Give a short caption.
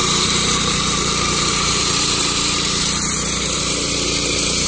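Petrol-engined abrasive disc rail cutter running at full speed, its cutting disc grinding through a steel rail.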